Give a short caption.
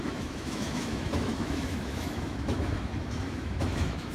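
BNSF intermodal freight train, double-stack container and trailer cars, rolling past close by: a loud, steady rumble of steel wheels on rail, with repeated clatter and knocks as the wheels cross rail joints.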